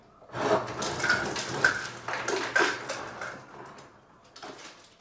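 Refrigerator door ice dispenser dropping ice cubes into a reusable water bottle: a run of clattering knocks over a low steady hum, starting about half a second in and stopping about four seconds in.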